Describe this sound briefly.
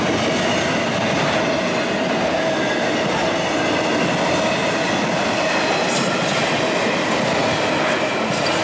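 Intermodal freight train's cars rolling past close by: a loud, steady rumble of steel wheels on the rails, with a few sharp knocks along the way.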